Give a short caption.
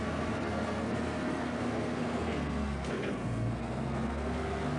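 Hyster 194A forklift's six-cylinder gas engine running, its speed rising and falling several times.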